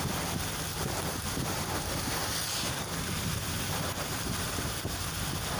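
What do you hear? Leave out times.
Steady rumble and hiss of a vehicle driving on a rain-soaked road in a downpour, with wind noise.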